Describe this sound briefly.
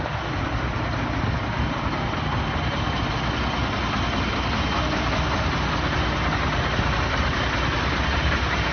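MAN TGS 32.360 concrete mixer truck's six-cylinder diesel engine idling steadily.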